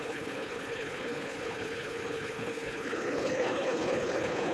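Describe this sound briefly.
Electric blow dryer running steadily, a loud rushing of air over a constant motor hum, drying a freshly bathed dog's coat.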